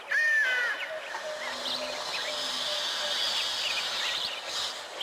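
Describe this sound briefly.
Wild birds chirping and calling in short sloping notes.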